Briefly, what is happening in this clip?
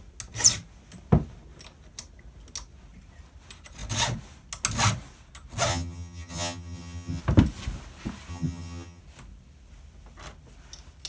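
Flat file rasping on a chainsaw chain's rakers through a raker (depth) gauge, in about a dozen short, uneven strokes with pauses and a few sharp metal clicks: the rakers are being filed down.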